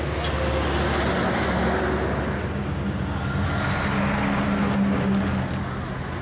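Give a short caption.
Highway traffic: a heavy multi-axle truck drives past close by.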